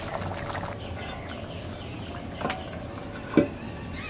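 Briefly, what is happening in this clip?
Fish curry simmering in a steel pan over a wood fire, its gravy almost done.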